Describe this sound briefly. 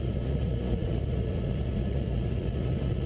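Helicopter cabin noise as it lifts off and climbs: a steady engine and rotor drone with several constant high tones over it.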